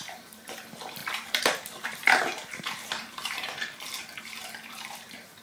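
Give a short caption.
A bullmastiff–English bull terrier puppy chewing and gnawing a whole raw mackerel.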